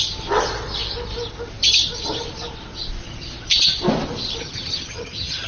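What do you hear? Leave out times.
A bird chirping.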